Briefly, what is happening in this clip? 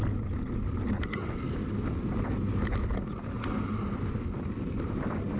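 Wind rushing over the camera microphone on a fast mountain-bike descent, with the bike rattling and knocking repeatedly over rough, stony ground.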